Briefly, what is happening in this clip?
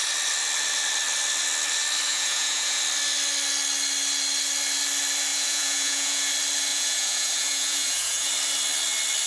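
Milwaukee FUEL cordless circular saw cutting through a composite cabinet panel.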